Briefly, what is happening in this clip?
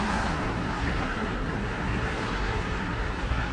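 Street traffic: cars driving past with steady road noise.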